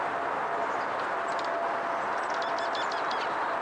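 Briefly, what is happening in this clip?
Black-capped chickadees calling.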